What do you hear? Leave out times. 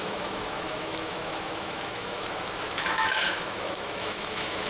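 Onions and boiled potato pieces frying in a nonstick pan with a steady sizzle.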